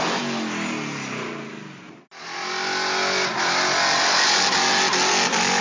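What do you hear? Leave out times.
Ford Sierra's swapped-in BMW S62 4.9-litre V8 revving up and down in repeated blips.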